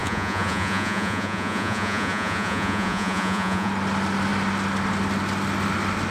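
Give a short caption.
White 195 tractor running steadily under load while pulling a New Holland FP230 forage harvester that is chopping alfalfa, the engine's drone mixed with the harvester's cutterhead and blower.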